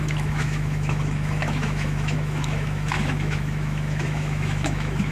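A boat's engine idling, a steady low hum, with a few light clicks and knocks on board.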